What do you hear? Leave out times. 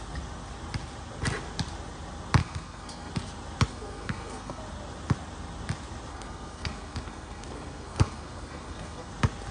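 Basketball bouncing on a hard outdoor court.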